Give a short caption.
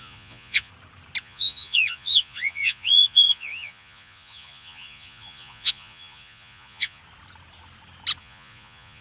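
A songbird singing.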